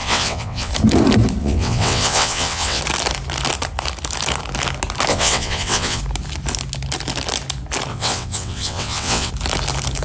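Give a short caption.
Snack packaging being handled and opened: a Meiji Hello Panda cardboard box is torn open and its foil inner bag is crinkled and torn, in an irregular run of sharp crackles, clicks and rustles over a steady low hum.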